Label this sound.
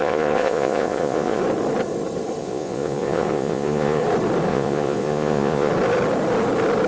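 rocket explosion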